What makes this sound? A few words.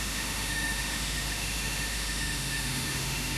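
engine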